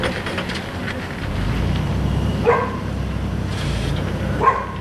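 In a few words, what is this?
dog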